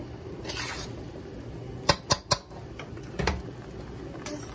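Metal spoon stirring and scraping fried rice around a wok, with three sharp metal clicks close together about two seconds in and another knock a second later, as the spoon strikes the wok.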